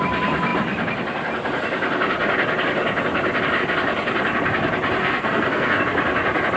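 Narrow-gauge steam train running, heard from an open carriage window: a steady din of wheels on the rails and the locomotive's steam exhaust. A held steam-whistle note ends about half a second in.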